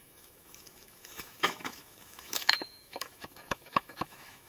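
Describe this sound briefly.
Irregular sharp knocks and taps from handwork on wood, spaced out with quiet gaps.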